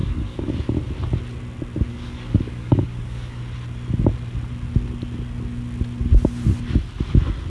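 Cat grappling and kicking a fabric toy on a wooden floor: scattered soft thumps and scuffs over a steady low hum.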